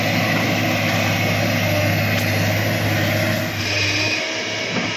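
Tracked hydraulic excavator's diesel engine running steadily with a low hum while the machine works its arm, dragging an uprooted tree; the sound shifts slightly about four seconds in.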